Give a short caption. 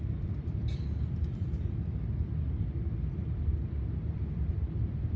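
Running noise inside an E4 series Max double-decker Shinkansen car at speed: a steady low rumble with a faint steady whine above it and occasional light clicks.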